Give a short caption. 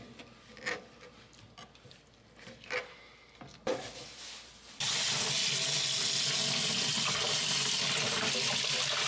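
Food-preparation handling sounds: a string of separate sharp clicks and knocks as utensils and containers are handled.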